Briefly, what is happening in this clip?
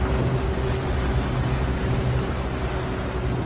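Boat motor running steadily under way over choppy sea, with water and wind noise.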